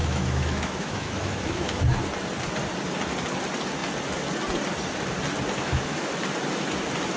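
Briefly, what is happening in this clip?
Steady rain falling, an even hiss throughout.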